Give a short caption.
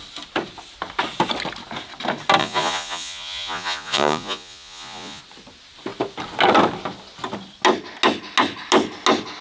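Bamboo poles knocking and clattering as they are handled and worked on a bamboo raft.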